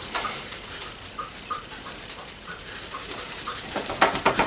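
Seasoning shaker of dry barbecue rub being shaken over raw meat: faint scattered ticks at first, then a quick run of louder rattling shakes near the end.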